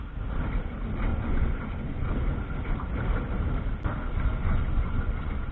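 Wind buffeting the microphone of an action camera on a sailing canoe, a rough, gusting rumble, with the rush of water along the hull.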